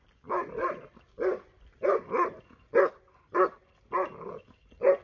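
A six-and-a-half-month-old German shepherd barking repeatedly at buffaloes, about ten sharp barks one after another, some in quick pairs.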